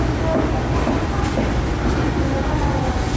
Market D1, in the afternoon. You can hear the sound of the cash registrer, people talking and walking, you can occasionally hear the cars passing outside. There are knocks from the organizers of the place in the background. Sound of coins and cash register. The falling of a coin sounds and finally, the sound of packaging.
Región Andina, Colombia, 18 May 2021